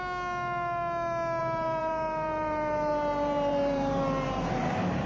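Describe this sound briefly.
Fire ladder truck responding with siren and horn.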